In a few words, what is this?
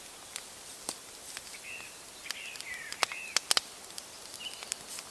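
bird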